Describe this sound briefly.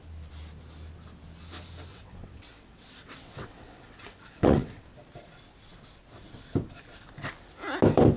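Rag rubbing raw linseed oil into a wooden axe handle, faint and soft, broken by a few knocks as the axe is handled on the wooden workbench.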